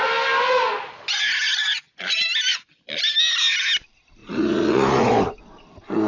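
Animal calls one after another: a short pitched call near the start, high pig squeals from about one and a half to four seconds in, then two deep growls from a brown bear.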